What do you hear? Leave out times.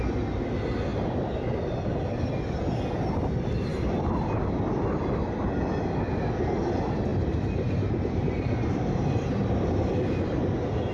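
Intermodal freight train rolling past, its flatcars and double-stack well cars making a steady, loud noise of steel wheels on rails.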